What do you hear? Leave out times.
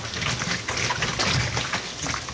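Wet, torn paper being scrubbed by hand against a ridged washboard in a basin of water, a continuous run of small squelches, scrapes and splashes as the paper breaks down into papier-mâché pulp.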